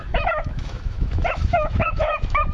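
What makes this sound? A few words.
beagle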